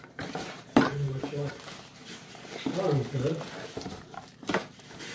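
Cardboard packaging being handled as a box is pulled out of a shipping carton: rustling and knocks, with a sharp knock about a second in and another near the end.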